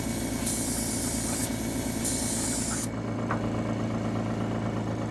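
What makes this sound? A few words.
airbrush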